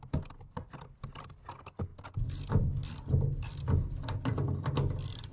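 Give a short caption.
Hand ratchet wrench clicking as a fuel tank mounting bolt is worked loose from under the truck.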